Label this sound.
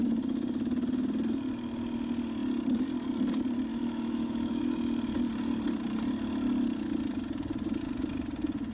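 dirt bike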